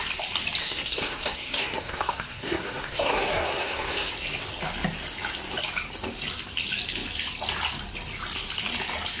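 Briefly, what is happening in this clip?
Tap water running steadily from a faucet over whole fish being rinsed by hand and into a sink, with small scattered splashes and knocks.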